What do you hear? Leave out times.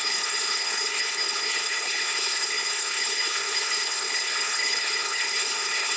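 Deckel FP1 milling machine's horizontal spindle starts up and runs steadily at speed, spinning a three-jaw chuck. A high, even gear whine runs through it.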